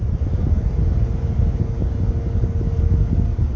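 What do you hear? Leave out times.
Steady low rumble of a car heard from inside the cabin.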